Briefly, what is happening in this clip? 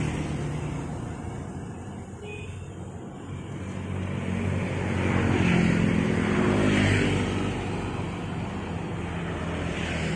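Road traffic: motor vehicles passing by one after another.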